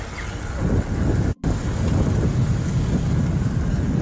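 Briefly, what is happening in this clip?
Wind buffeting the microphone of a phone carried on a moving bicycle.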